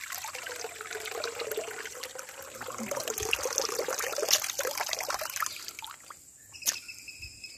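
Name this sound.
water splashing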